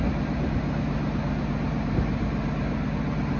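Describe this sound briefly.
Diesel engine of an XPT power car running steadily with a low, even drone.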